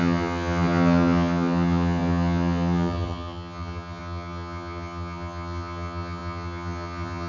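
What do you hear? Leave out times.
1998 John Deere 7810 tractor's six-cylinder diesel engine revving up and held at raised speed.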